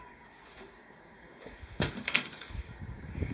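Two sharp clicks about one and a half seconds in, half a second apart, followed by a low rumble and another knock near the end.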